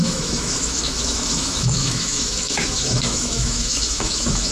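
Steady hiss of fish frying in hot oil, with a few soft knocks.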